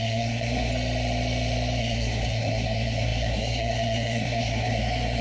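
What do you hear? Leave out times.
Katsu multipurpose mini tractor's small engine running at a steady, even hum as it drives up a dirt track, growing slightly louder as it approaches.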